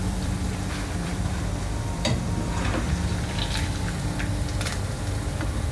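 Battered anchovies sizzling steadily in hot oil in a non-stick pan, with a few sharp clicks of a plastic slotted spatula against the pan as fried pieces are lifted out, the clearest about two seconds in and near five seconds in.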